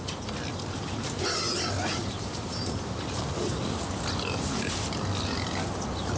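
Pigs squealing and grunting, with louder squeals about one and a half seconds in and again near the end.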